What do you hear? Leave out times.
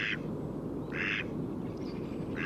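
Mallard quacking.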